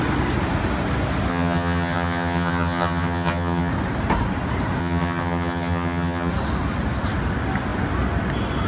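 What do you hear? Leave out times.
City street traffic.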